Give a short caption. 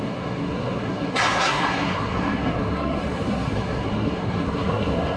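Streetcars running past on street track, a continuous rumble of wheels on rails.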